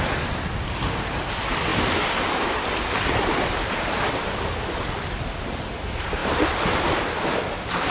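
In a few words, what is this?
waves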